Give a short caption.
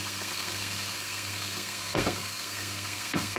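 Sliced chicken sizzling steadily in a frying pan, with a low pulsing hum underneath.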